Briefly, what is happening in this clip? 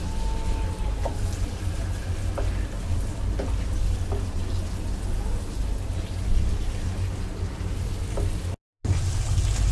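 Onion, tomato, potato and fresh herb masala sizzling in a nonstick pot while being stirred with a spatula.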